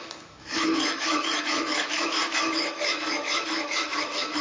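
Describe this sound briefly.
Round file rasping back and forth through the eye of a steel cross pein hammer head clamped in a vise, in steady, continuous strokes with a steady ringing tone underneath.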